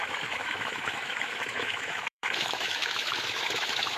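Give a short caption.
Water gushing over an edge and splashing into a shallow, frothy channel: a steady rush.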